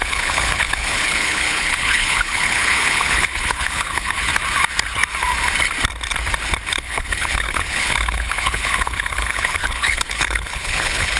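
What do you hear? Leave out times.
Racing kart engine running at speed, its note rising and falling through the corners. The sound is picked up by a helmet-mounted camera, with heavy wind and vibration buffeting on the microphone.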